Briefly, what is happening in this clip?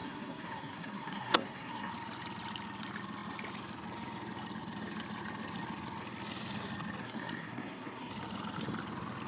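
Outboard motor running steadily as the boat moves slowly on open water.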